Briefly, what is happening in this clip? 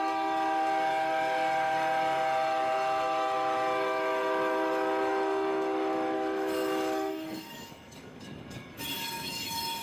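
Railcars and a caboose rolling past on jointed track, with a faint, on-and-off wheel squeal.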